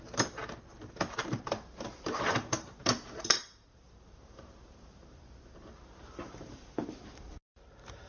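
Irregular run of plastic clicks and knocks from an HP laptop's DVD drive being worked at in its side bay; the drive is stuck and may have been broken in the effort. The clicking stops about three seconds in, leaving a few faint taps.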